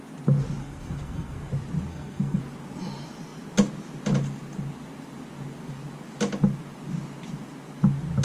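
Hands working plastic wiring connectors and hoses at the back of an engine bay, several sharp clicks and knocks at irregular intervals as a hidden locking connector is felt for and pushed.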